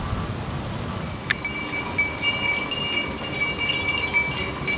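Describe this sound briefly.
Chimes ringing: many bell-like tones held and overlapping.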